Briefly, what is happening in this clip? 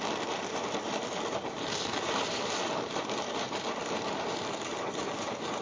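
Oxy-fuel torch flame hissing steadily while it heats a cracked cast iron casting for brazing.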